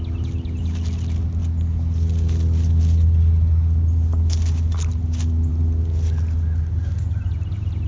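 A steady low hum, with brief scuffling and rustling as a piglet nudges and pushes against a dog on dirt and dry leaves, busiest in the middle.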